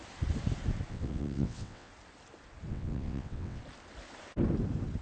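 Wind buffeting the microphone in irregular gusts of low rumble, loudest near the end, over a steady wash of choppy sea.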